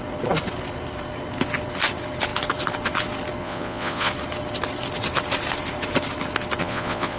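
Bubble wrap and plastic packing tape crinkling and crackling with irregular sharp clicks as a parcel's wrapping is cut and pulled open with a utility knife.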